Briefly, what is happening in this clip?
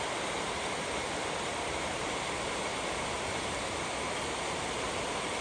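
Heavy rain pouring down steadily, a dense, even hiss of rainfall.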